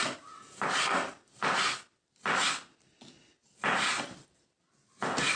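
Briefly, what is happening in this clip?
Kitchen knife slicing a tomato on a bamboo cutting board.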